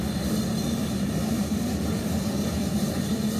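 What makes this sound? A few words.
motocross bike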